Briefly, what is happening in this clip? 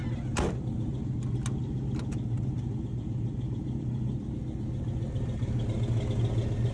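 Box Chevy's engine idling steadily, growing louder as the listener moves around the outside of the car.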